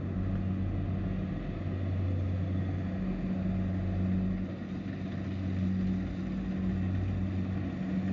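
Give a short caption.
Kubota DC-70 Plus rice combine harvester running as it cuts rice.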